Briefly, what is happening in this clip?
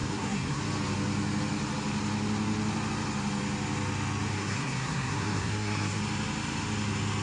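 Altoz zero-turn riding mower's engine running steadily under load with the blades cutting tall grass, its hum swelling and easing slightly.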